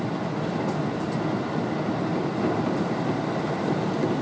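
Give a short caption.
Electric train running along the line, heard from inside the driver's cab: a steady rumble of wheels and running gear, with occasional sharp clicks.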